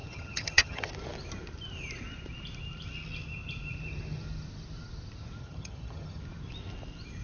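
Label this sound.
fishing reel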